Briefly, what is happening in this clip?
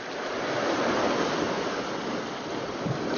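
Sea water washing around the boat, rising and falling in slow swells, with wind on the microphone.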